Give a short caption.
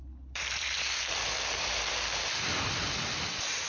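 Meat sizzling loudly on a hot steel griddle plate over a wood fire.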